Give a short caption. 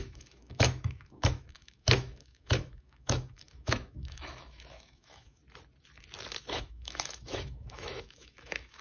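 Hands pressing, kneading, folding and stretching crunchy foam-bead slime.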